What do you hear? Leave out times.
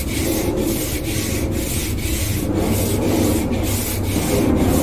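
Hand sanding the primed rim of a spoked metal wheel with a flat sanding board while the wheel is spun by hand on its dowel shaft.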